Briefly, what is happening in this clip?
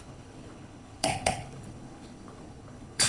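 Metal spoon scraping and knocking against the inside of a metal mixer-grinder jar while stirring coarsely ground cooked wheat.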